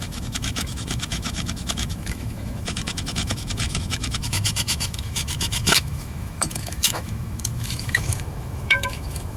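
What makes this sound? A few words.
stone scraping wood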